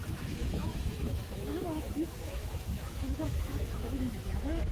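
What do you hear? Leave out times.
Indistinct voices talking in the background over a steady hiss and low rumble.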